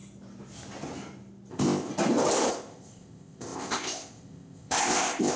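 A metal baking pan being got out of a kitchen drawer, with sliding, scraping and rattling in four stretches, the loudest about one and a half and four and a half seconds in. A steady low hum runs underneath.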